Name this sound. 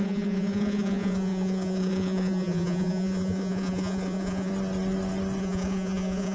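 quadcopter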